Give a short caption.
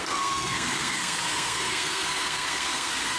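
Carpet-extraction floor wand drawing suction across the carpet during hot-water extraction.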